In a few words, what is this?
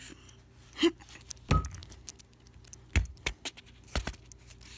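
impact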